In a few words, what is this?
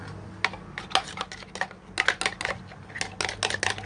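food preparation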